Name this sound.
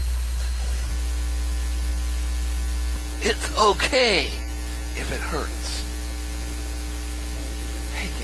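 mains hum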